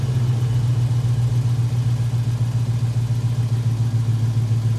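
Jeep Wrangler JK's swapped-in 5.7 Hemi V8 idling steadily with an even low hum, heard from near the open engine bay.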